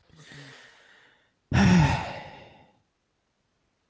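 A man breathes in softly, then lets out a loud sigh about two seconds in. The sigh falls in pitch and fades away within about a second.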